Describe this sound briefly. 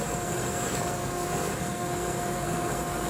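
Cabin noise beside the Boeing 717-200's rear-mounted Rolls-Royce BR715 turbofan as the jet taxis. The engine gives a steady whine made of several constant tones over a low rumble, heard from inside the cabin.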